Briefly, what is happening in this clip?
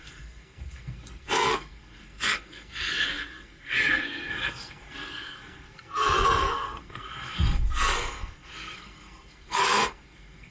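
A man's heavy breathing while flexing.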